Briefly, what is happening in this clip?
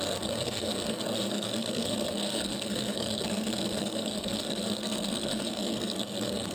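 Longboard wheels rolling fast over asphalt, a steady rumble with wind on the microphone.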